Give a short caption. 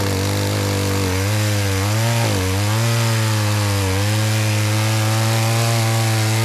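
Poulan Pro PP4218AVX two-stroke chainsaw revving up from idle and cutting through a log at full throttle, its pitch dipping and recovering again and again as the badly worn, dull chain struggles in the wood, though the engine itself runs well.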